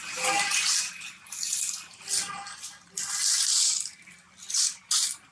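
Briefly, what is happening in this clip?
Dry fallen leaves crackling and rustling in short, irregular bursts as a baby long-tailed macaque picks through and tugs at them.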